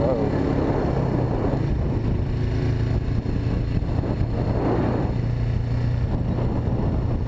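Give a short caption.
Suzuki GS500E's air-cooled parallel-twin engine running steadily while the motorcycle cruises at low road speed, with wind noise over it.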